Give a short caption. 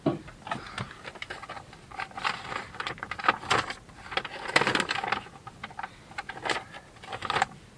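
Packaging and small parts being handled.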